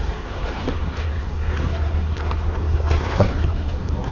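Hooked salmon splashing and thrashing at the water's surface, over a steady low rumble, with one sharp knock about four seconds in.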